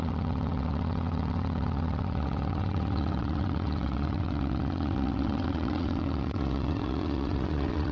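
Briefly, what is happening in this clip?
Vincent 1000cc V-twin motorcycle engine running on the road through an open straight-through exhaust.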